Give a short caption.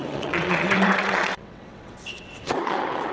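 Tennis ball bounced on an indoor hard court before a serve, a series of sharp short thuds echoing in a large hall, with voices in the background.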